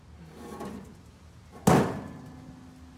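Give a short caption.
Hand pop-rivet gun being squeezed on a steel rivet.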